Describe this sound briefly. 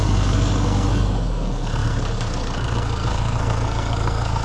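Compact farm tractor's engine running as its front-loader grapple lifts a log.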